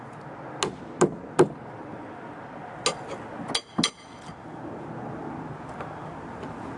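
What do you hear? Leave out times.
Hammer striking a nail to drive it back out through a wooden deck stair board: sharp blows in quick bursts of three to six, a few with a short metallic ring.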